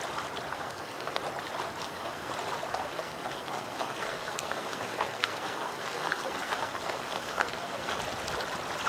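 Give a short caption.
Small waves lapping at a lake's shoreline, a steady soft wash of water.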